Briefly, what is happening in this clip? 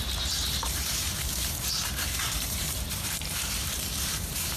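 Hands squeezing and crumbling lumps of dry cement and dirt into wet cement paste: irregular wet squelches with many small crunchy crackles, over a steady low rumble.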